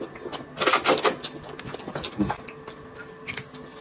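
Noodles slurped into the mouth in one short, loud burst about a second in, with a smaller slurp or mouth noise near the end and small clicks of chopsticks and spoon in between.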